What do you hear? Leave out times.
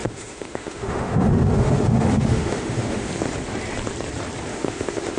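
Steady rain falling and pattering.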